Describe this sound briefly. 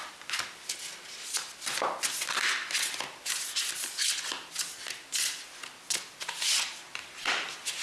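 Tarot cards being handled and laid out on a table: a quick run of light papery slaps, flicks and slides.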